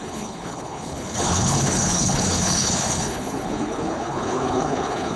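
A diesel locomotive running close by: about a second in, its engine and a hiss of air swell for about two seconds and then ease off, as the replacement locomotive comes up to the train.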